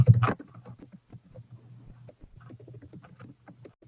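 Computer keyboard typing: rapid keystrokes, a louder cluster at the start, then faint and quick.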